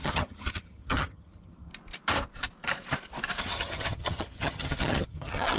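Stainless-steel panels and grills of a folding barbecue clinking and clattering as they are folded flat and slid into a fabric carry case, a quick string of metal clicks and knocks with a denser rattle in the second half.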